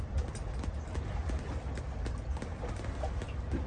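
Small boat running on open water: a steady low rumble with irregular light taps and knocks from the boat and its canvas and clear vinyl enclosure.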